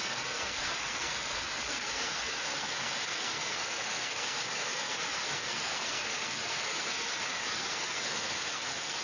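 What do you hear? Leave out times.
Steady rush of flowing water from a mountain stream or waterfall, an even, unbroken noise.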